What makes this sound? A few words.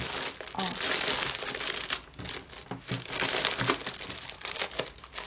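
plastic bag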